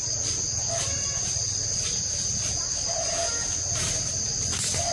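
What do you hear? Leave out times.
Steady, high-pitched outdoor insect chorus.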